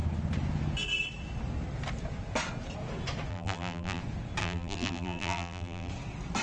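Steady rumble of road traffic, with a short vehicle horn toot about half a second in. Sharp clinks of stainless-steel plates being stacked and handled sound throughout.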